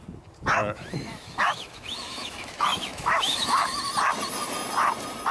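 A dog barking repeatedly, about eight short barks roughly half a second apart, as it chases an RC monster truck. Behind the barks the truck's electric motor whines, rising and falling in pitch.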